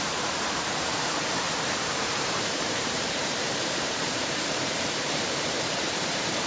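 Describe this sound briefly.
Waterfall.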